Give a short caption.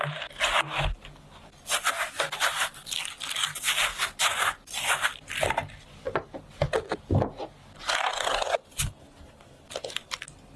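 A knife slicing through a watermelon's rind and juicy flesh on a cutting board: repeated crisp cutting and scraping strokes, with sharp knocks of the blade against the board.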